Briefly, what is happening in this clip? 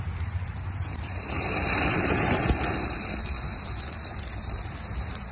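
Wood fire with a stone bass in a wire grill basket over it, hissing and crackling.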